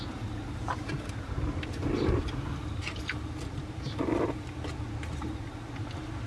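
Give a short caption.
Shiba puppies a few weeks old shuffling about on a wooden plank floor.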